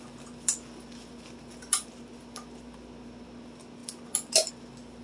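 Scattered sharp clicks and light metallic clinks of bicycle rack parts and tools being handled during disassembly, about six in all, the loudest two close together near the end. A steady low hum runs underneath.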